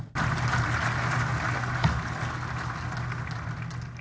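Audience applauding, a dense, steady patter of many hands that eases off slightly toward the end.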